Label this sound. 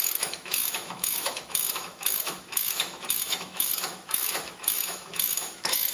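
ratchet wrench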